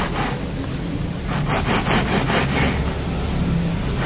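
A hacksaw blade sawing into a rockwool block: a dry rasping scratch in runs of quick back-and-forth strokes. The blade is scoring grooves partway into the slab to divide it into seed-starting cubes.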